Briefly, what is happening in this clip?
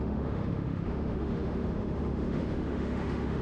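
Engines of the rider's own quad and a pack of quads and dirt bikes running at highway speed, heard from the quad's handlebars: a loud, steady engine note whose pitch rises and falls with the throttle, over a rush of wind noise.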